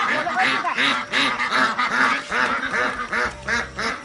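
A flock of white domestic ducks quacking, many short calls overlapping in a constant clamour as the birds are chased and herded.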